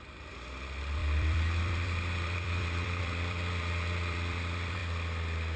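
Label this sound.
paramotor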